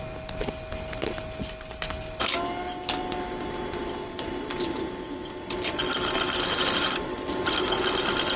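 Heavy industrial leather sewing machine stitching in two short runs of rapid ticking, each a second or so long, over a steady motor hum, with scattered clicks before them.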